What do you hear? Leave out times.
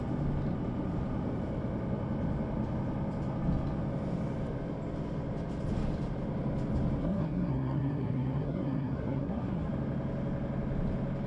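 Mercedes-Benz O 530 G Citaro articulated bus's engine running at a steady pitch, heard from aboard the bus, with a few brief knocks or rattles.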